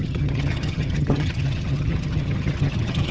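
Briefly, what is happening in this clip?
Mountain bike rolling fast down a dirt and leaf-covered trail: heavy wind buffeting on the camera's microphone over the rumble of knobby tyres, with scattered clicks and rattles from the bike over bumps.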